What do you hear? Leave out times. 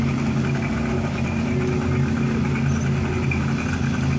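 Ski boat's engine idling steadily while the boat maneuvers slowly in the water.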